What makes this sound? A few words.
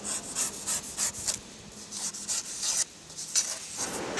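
knife scraping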